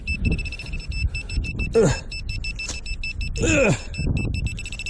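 Metal detector buzzing on a metal target: a steady, rapidly pulsing high tone that cuts off near the end. A man gives two short falling grunts, about two and four seconds in.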